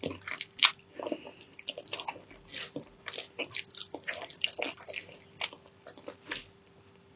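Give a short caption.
Close-up chewing and biting of braised pig's trotters: an irregular, steady run of mouth clicks.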